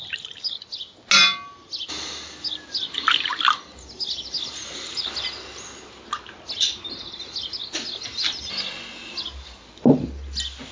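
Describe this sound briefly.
Clay bowl and serving utensils knocking and clinking, about half a dozen sharp strikes spread over the time, one with a brief ring, with birds chirping in the background.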